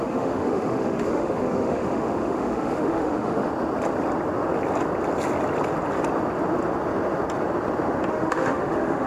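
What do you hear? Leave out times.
Steady rush of flowing river water, an even hiss-like noise that holds at one level without changing.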